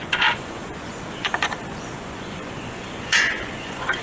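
Short clicks and knocks of parts being handled while a replacement AC condenser is fitted into a pickup's front end: a few quick clicks early, then one sharp, loud clack with a brief ring a little past three seconds in.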